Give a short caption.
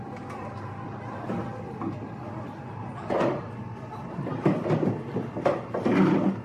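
Food court ambience: a steady hum of room noise and distant diners.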